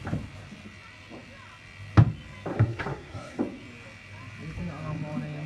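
Electric hair clippers buzzing steadily while cutting a child's hair, with several short, loud vocal outbursts about halfway through.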